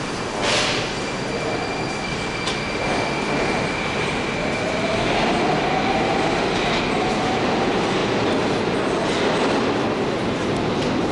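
Moscow metro train running through the station, heard as a steady rumble in the echoing tiled passageway, growing a little louder midway. A thin high tone holds for several seconds, and a faint rising motor whine comes in the middle.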